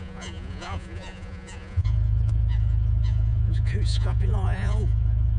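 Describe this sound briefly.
Coots squabbling on the water, giving three short bursts of honking calls spread through, over a steady low rumble.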